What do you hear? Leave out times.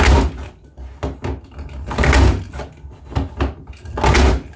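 Creative Memories Border Maker punch cartridge (spiky evergreen design) punching a border into cardstock.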